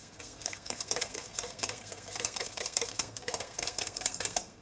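Wire balloon whisk beating a soft fromage blanc and strawberry jam mixture in a stainless steel bowl: rapid scraping strokes of the wires against the metal, about five a second, that stop a little before the end.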